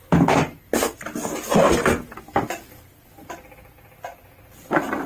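Cardboard jigsaw puzzle boxes being handled: an irregular run of scrapes, rustles and knocks as boxes are lifted out of a cardboard shipping carton and shifted against one another. The loudest handling comes in the first two seconds.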